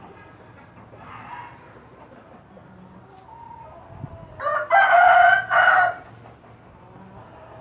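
A rooster crowing once, a single cock-a-doodle-doo about a second and a half long, starting about four and a half seconds in.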